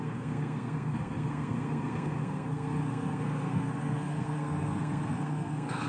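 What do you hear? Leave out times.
Rice combine harvester's diesel engine running steadily under load.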